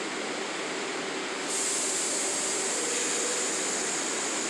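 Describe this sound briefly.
R62A subway train standing at the platform with its doors open, a steady rushing hum of its running equipment.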